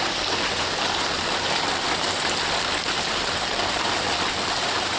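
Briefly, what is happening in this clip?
Steady rain falling on trees and foliage, an even, unbroken hiss of rain with no change in strength.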